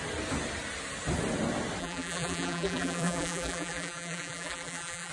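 Sheet-metal duct line autoseamer running: a steady machine noise with three heavier knocks about a second apart in the middle as a metal sheet feeds through.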